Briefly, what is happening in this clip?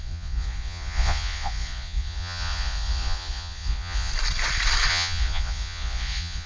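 Edges scraping and carving across packed, groomed snow during a downhill run.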